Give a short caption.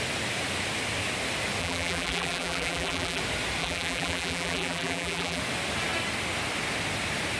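Steady rush of fast-flowing water in a concrete channel, pouring out under a bridge and spilling over a small weir.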